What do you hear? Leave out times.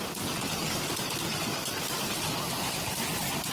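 Two miniature steam locomotives running, a steady noisy clatter full of small clicks.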